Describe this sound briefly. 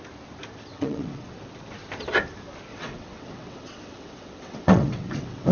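Sparse light knocks and clicks.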